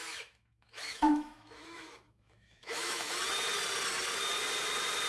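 Cordless drill running in three bursts: two short ones, then a steady run of about three seconds.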